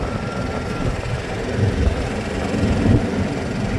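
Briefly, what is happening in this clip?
Golf cart driving along a paved road: a steady motor hum over road and wind noise.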